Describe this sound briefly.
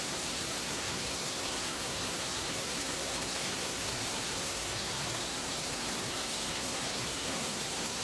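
Falling water pattering steadily onto stone and wet ground: rain and waterfall spray coming down over the ruins, an even hiss with no break or change.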